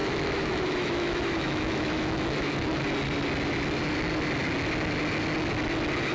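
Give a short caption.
Syma X5C-1 quadcopter's four small brushed motors and propellers buzzing loudly and steadily as it takes off and flies, heard through its onboard camera's microphone.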